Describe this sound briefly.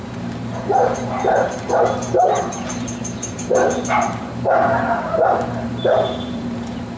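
A dog barking repeatedly, in short single and double barks at irregular intervals, over a steady low hum.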